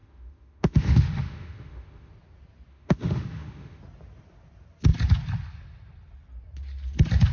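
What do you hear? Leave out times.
Fireworks display.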